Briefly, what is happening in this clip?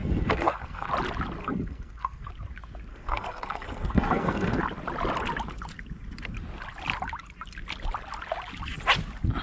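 Wind rumbling on the microphone.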